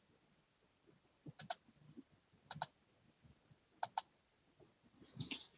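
Computer mouse clicking quietly: three short double clicks about a second apart, with a few fainter ticks.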